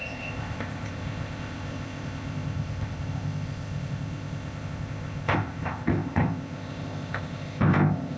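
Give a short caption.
Caterpillar 320 hydraulic excavator's diesel engine running steadily.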